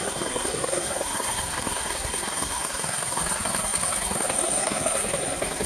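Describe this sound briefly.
Helicopter in flight, heard on board: a steady rotor and engine noise with a thin high whine over it.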